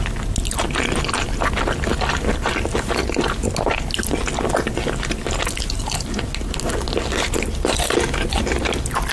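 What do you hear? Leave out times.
Close-miked eating of red-sauced fried chicken: irregular crisp crunches from bites, with wet chewing between them.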